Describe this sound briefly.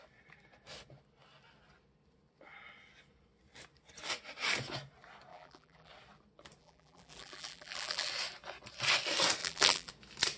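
A cardboard mailing box being cut and torn open, with packing tape and the box's adhesive flap tearing and crinkling.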